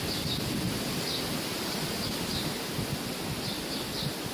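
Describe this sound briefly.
Wind blowing through leafy trees, a steady rustling with uneven gusts, and short high chirps of a small bird now and then.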